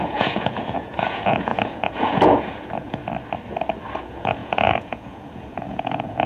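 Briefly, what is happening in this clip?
Irregular rustling, scuffing footsteps and handling noise from someone moving through a cluttered room.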